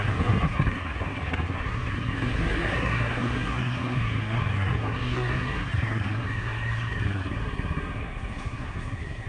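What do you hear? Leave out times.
Suzuki KingQuad 750 ATV's single-cylinder four-stroke engine running on a dirt trail.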